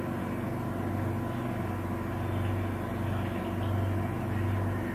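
A steady low hum that swells and eases every second or so.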